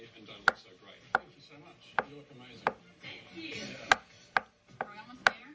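Chef's knife slicing through an avocado onto a wooden cutting board: about ten sharp knocks of the blade on the board, a little over one a second and unevenly spaced.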